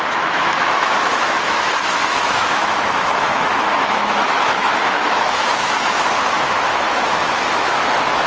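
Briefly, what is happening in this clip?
Road traffic on a busy city street.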